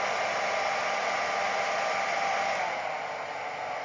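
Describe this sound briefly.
Wahl pet hair dryer blowing, switched between its settings: the fan noise steps up and down in loudness several times.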